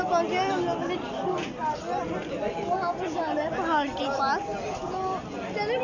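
Chatter of a crowd: many voices talking over one another, none standing out clearly.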